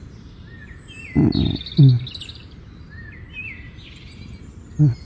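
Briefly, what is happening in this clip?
Birds chirping and twittering in the background, with a few short, low human voice sounds between.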